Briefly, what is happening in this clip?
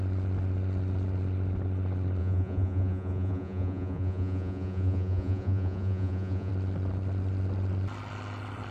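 Fendt 311 LSA tractor's diesel engine running steadily while driving with a trailer, heard close to the exhaust stack.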